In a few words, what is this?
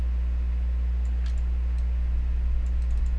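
computer mouse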